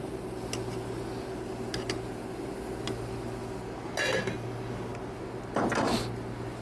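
Metal lid of a stainless steel pot clanking against the pot twice, about three and a half and five and a half seconds in, as it is lifted and set back on. A few faint light ticks come before, over a steady low hum.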